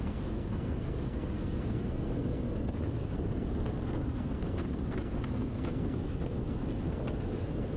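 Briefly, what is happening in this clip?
Steady wind rush buffeting the microphone of a motorcycle riding at road speed.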